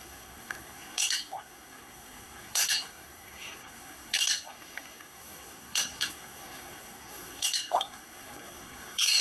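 A metal spoon clinking against a glass bowl seven times, about every second and a half, as egg-and-oil sauce is scooped out of the bowl and spooned over yufka pastry.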